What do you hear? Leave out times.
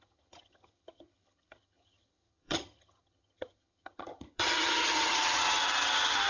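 Wood being worked in a barn: a loud knock.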